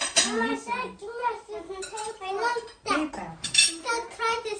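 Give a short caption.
Cutlery clinking against plates and dishes as people eat at a dinner table.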